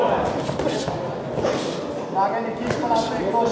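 Men shouting instructions at the ringside, with several sharp smacks of kickboxing strikes landing in between.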